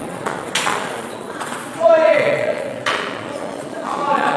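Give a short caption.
Table tennis balls clicking irregularly off paddles and tables from several games at once, under the chatter of voices around a busy hall.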